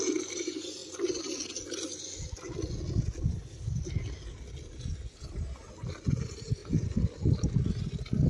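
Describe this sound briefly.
Milk squirting in repeated spurts into a plastic jug as a cow is milked by hand.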